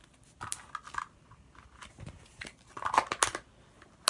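Cloud slime being stretched and squished in the hands, giving irregular crackling, tearing sounds in short bursts, with a sharp click near the end.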